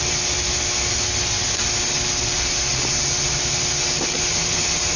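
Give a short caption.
Steady hiss, with a few light clicks as the metal valve-body separator plate and its gasket are handled.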